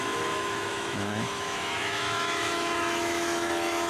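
Electric woodworking power tools running steadily in the background, a continuous whine with several steady tones and no break.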